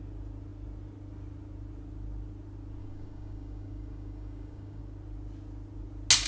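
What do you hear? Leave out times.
Steady low hum with a constant low drone.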